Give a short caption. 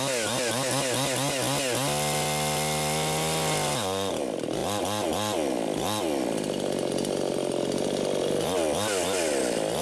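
Anbull 52cc two-stroke chainsaw revved up and down repeatedly with the chain brake engaged. The engine overpowers the brake and the chain keeps spinning: the brake is slipping, which the owner puts down to oil left on the brake from manufacture.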